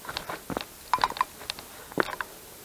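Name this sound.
clicks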